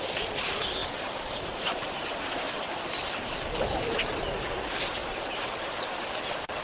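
Wild birds chirping, a few short rising calls, over a steady background hiss of outdoor ambience.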